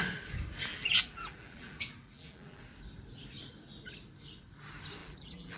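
Budgerigars chirping, with two sharp, loud sounds about one and two seconds in, then softer, scattered chirping.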